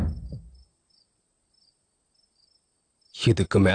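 Film soundtrack: a loud dramatic sound dies away within the first second. A near-silent pause follows, with faint, evenly repeated cricket chirps. Near the end a man's loud, shouted voice breaks in.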